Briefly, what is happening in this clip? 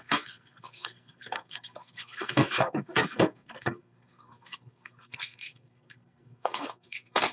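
Shrink wrap being slit with a box cutter and torn off a trading-card box: irregular crinkling, tearing and sharp clicks, with scrapes and knocks of a metal tin being handled. A steady low hum sits underneath.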